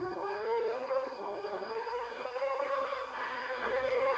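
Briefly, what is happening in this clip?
Honda CBX1000 inline-six motorcycle accelerating hard through the gears, growing much louder as it approaches.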